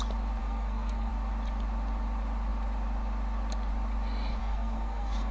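Steady low electrical hum and faint hiss of the recording microphone's background noise, with a constant tone near 200 Hz. A few faint mouse clicks come near the start and again about three and a half seconds in.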